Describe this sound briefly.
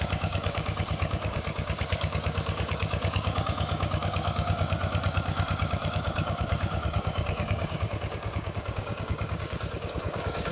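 Hand tractor's single-cylinder diesel engine running steadily with a rapid, even chugging.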